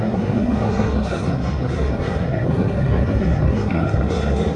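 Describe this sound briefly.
Jerusalem city tram running on its rails, heard by a rider on board: a steady rumble of wheels on track with a thin steady whine and faint scattered clicks.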